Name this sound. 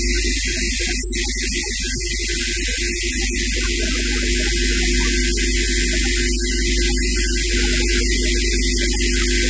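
hum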